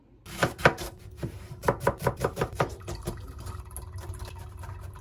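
Kitchen knife chopping on a cutting board: a run of sharp knocks, about three or four a second, then lighter, quicker taps, over a low steady hum.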